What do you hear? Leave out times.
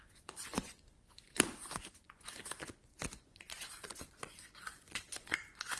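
Thin clear plastic flower mould crackling and clicking as it is flexed and pried open, with soft clay peeling out of it in sticky tearing sounds.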